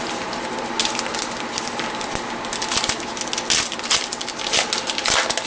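Crimped foil wrapper of a 2011 Topps Allen & Ginter card pack being torn open and crinkled by hand: a run of irregular crackles and rips, loudest about four to five and a half seconds in.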